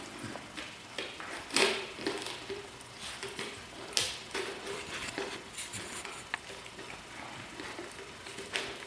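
Malamute puppy licking and gnawing at a plastic peanut butter jar held under its paw, with irregular wet licking, plastic scraping and clicking, and a few sharper knocks as the jar shifts on the concrete floor.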